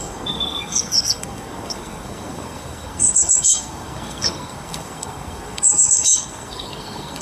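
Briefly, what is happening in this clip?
Small songbirds chirping.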